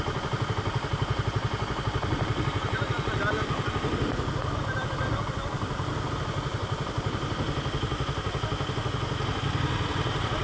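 Motorcycle engine idling steadily, a low, even pulsing.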